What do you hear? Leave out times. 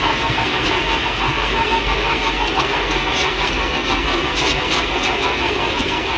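OO gauge model goods train running past, a WD 2-8-0 locomotive hauling a rake of mineral wagons: a rapid, steady clatter of small wheels on the track.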